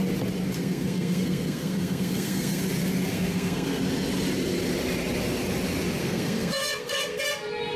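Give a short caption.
Road traffic: a vehicle engine hums steadily.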